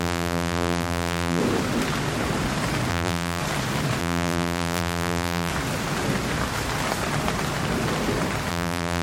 London Borough of Lewisham, Greater London, UK - Ice Cream in the Rain
Ice cream vans seem very hard working in this part of town. Heard while recording foxes and parakeets at Hither Green Cemetery